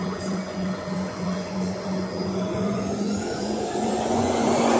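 Airliner's jet engines heard from inside the cabin: a hum pulsing about three times a second, then from about halfway through a rising whine as the engines spool up and the sound grows louder, thrust building for takeoff.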